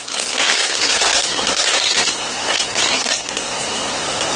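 Plastic snack packet crinkling and crackling as it is torn open and handled, dense for the first few seconds and then quieter, with a few sharp crackles near the end.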